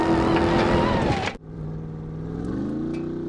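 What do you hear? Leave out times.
Ram 1500 TRX's supercharged 6.2-litre V8 driving hard off-road, its pitch rising and falling with the revs.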